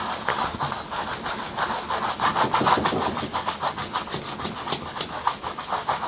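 Paintbrush stroking oil paint onto a stretched canvas: faint, quick strokes repeated several times a second.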